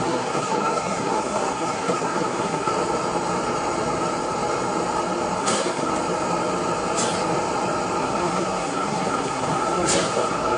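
Gas blowtorch flame burning with a steady rushing noise as it preheats the hot bulb of a Lanz Bulldog's single-cylinder hot-bulb engine before starting. Three short sharp sounds cut through it, two a little past the middle and one near the end.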